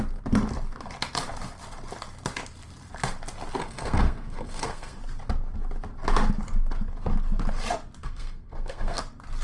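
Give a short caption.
Hockey card packs being torn open and their foil wrappers crinkled by hand, with busy, irregular crackling and rustling.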